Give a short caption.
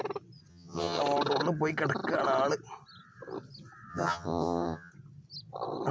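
Broody hen on her eggs growling and squawking harshly as a hand reaches under her.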